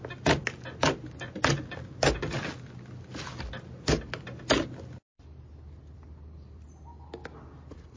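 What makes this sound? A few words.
slime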